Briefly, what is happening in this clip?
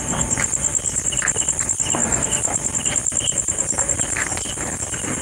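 Crickets calling in a steady, rapidly pulsing high-pitched trill.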